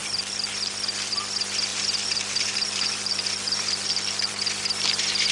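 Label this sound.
cricket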